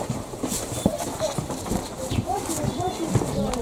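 Footsteps of several people walking across wooden floorboards, an irregular run of knocks, with faint voices in the background.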